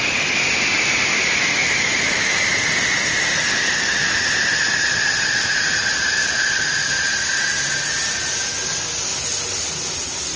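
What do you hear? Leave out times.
Ground fireworks, Catherine wheels and spark fountains on a frame, firing with a loud continuous hiss.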